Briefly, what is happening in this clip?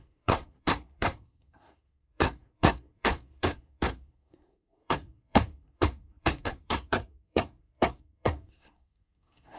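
Hammer blows on a rusty sheet-metal part of a hand-held seed drill laid over a small steel anvil, straightening and shaping the metal.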